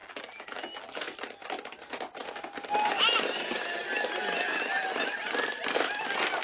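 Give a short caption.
Horses galloping, hooves drumming quickly.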